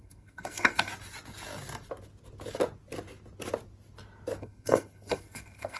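Hands handling and pressing together a small card-stock box as it is glued: soft paper rustles with a few light taps, the sharpest about half a second in and about four and a half seconds in.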